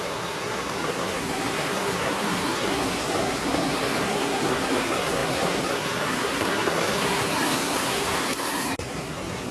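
Steady rushing noise of wind buffeting the microphone, cut off sharply near the end and then resuming slightly quieter.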